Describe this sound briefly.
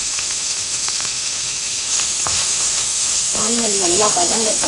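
Butter sizzling steadily in a nonstick pan as a spatula stirs, with sliced onions frying in it later on. A single sharp click sounds a little before the midpoint.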